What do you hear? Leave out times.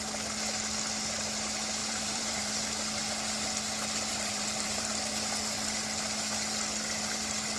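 Small garden waterfall splashing steadily down a rock-lined stream into a pond, with a steady low hum underneath.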